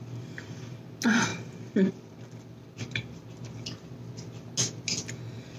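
A person eating a bacon burger: quiet chewing with small wet mouth clicks, broken by two short throat noises about a second and two seconds in, and two smaller ones near the end.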